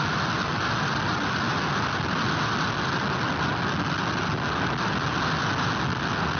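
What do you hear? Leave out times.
Steady, loud noise of hurricane wind and heavy surf pounding a pier, with no lulls or separate gusts.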